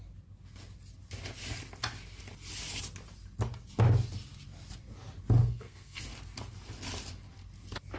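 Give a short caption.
Rustling and handling noises.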